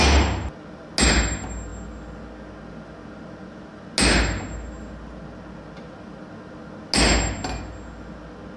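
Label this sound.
sledgehammer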